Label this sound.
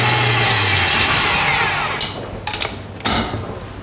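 stand mixer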